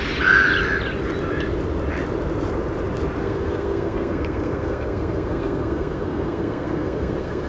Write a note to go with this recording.
Birds on and around the water. Traffic from the Belgian side of the river, Church Bell.